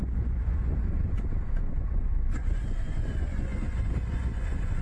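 Steady low rumble of a ship under way on a river, its engine running, with two faint clicks about one and a half and two and a half seconds in.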